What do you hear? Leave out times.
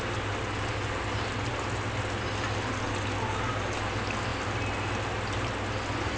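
Masala gravy simmering with a soft bubbling crackle in a pressure cooker on the stove, over a steady low hum, with a few faint clicks.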